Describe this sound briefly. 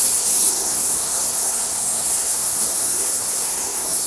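Gravity-feed paint spray gun hissing with compressed air as it lays a wet coat of paint on a car hood.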